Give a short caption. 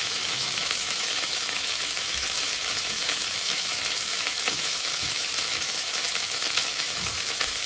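Potato fritters with salami and cheese sizzling steadily in clarified butter in a frying pan, with small scattered crackles.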